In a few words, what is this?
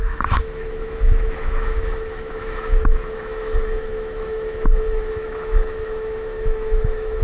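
motor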